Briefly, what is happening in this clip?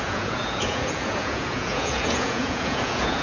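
Several electric 1:10 RC touring cars racing, their high-pitched motor and drivetrain whines repeatedly rising and falling as they accelerate and brake, over a steady background hiss.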